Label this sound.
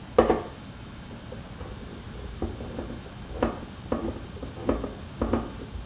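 can opener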